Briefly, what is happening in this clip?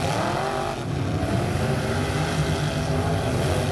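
Several demolition-derby pickup trucks' engines revving up and down over one another, with now and then a sharp bang as trucks collide.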